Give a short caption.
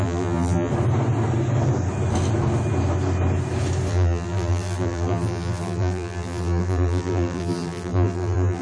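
Electric light-rail car running, heard from inside.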